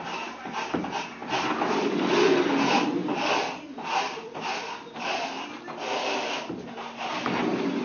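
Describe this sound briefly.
Frameless glass curtain panels rubbing and rolling as they are slid along their floor track, in a run of repeated scraping strokes.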